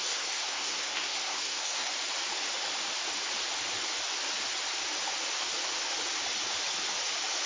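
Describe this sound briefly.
Waterfall running steadily, an even, unbroken hiss of falling and rushing water.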